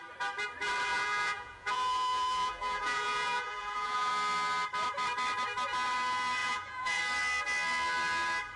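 Car horns honking as cars drive slowly past: a run of short toots, then long held blasts, then more short toots. The horns stop about a second before the end.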